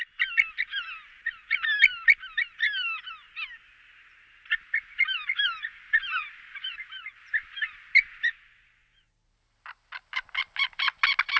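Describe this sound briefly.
Bird calls.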